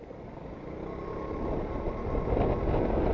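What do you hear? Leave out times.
Aprilia Sportcity Cube 250 scooter under way.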